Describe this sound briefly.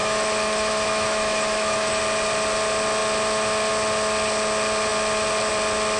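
Electric motor and propeller of a Skywalker 168 model plane whining steadily in flight.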